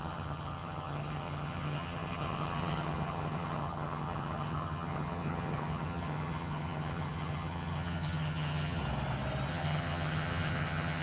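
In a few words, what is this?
diesel truck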